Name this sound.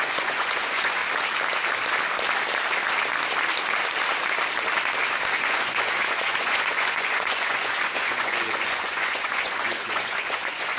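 applause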